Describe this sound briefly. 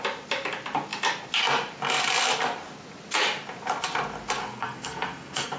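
Hand ratchet wrench clicking in quick, irregular runs as a bolt is tightened through a wooden workbench leg into its stretcher.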